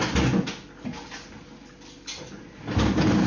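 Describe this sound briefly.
Knocks and clatter of a kitchen cupboard door being opened and shut and things being moved about inside while searching for an item, in two bursts.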